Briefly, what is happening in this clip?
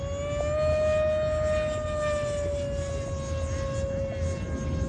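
Electric ducted fan of an E-flite Viper 90mm RC jet whining in flight.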